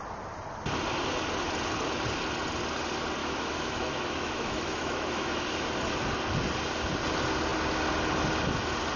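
Ground support equipment engine idling steadily beside a parked airliner, coming in abruptly about half a second in. Two light knocks are heard in the second half.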